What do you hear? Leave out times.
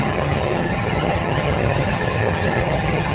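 Airliner cabin noise on descent: the jet engines and rushing air make a steady roar with a faint high whine, heard from inside the passenger cabin. A couple of faint clicks sound over it.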